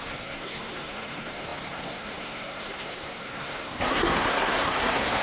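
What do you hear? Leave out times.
Mountain creek rushing over boulders in a small waterfall.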